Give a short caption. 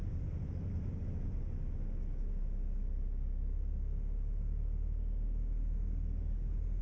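MAN 18.350 Modulo bus's diesel engine running under way, heard from inside the passenger cabin over steady tyre and road noise.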